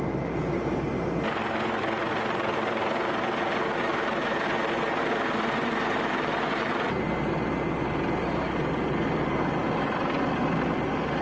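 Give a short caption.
Steady helicopter engine and rotor noise, its tone shifting abruptly a few times.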